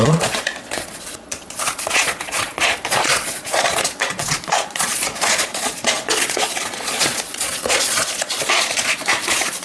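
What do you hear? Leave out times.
Leatherman Raptor rescue shears, with one smooth and one finely serrated blade, cutting through thick corrugated cardboard wrapped in packing tape: a long run of irregular crunching snips and crackles. The shears have to bite hard; this is the hardest material they have cut so far.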